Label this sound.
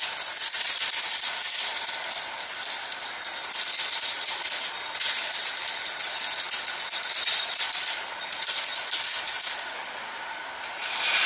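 powder rubbing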